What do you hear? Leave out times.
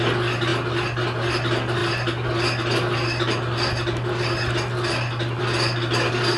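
Uncapping plane scraping the wax cappings off a filled honeycomb frame: a continuous rasping scrape with small ticks, over a steady low hum.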